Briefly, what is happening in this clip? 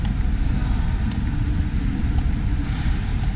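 Steady low rumble of background noise in a large, nearly empty airport terminal hall, with a few faint ticks here and there.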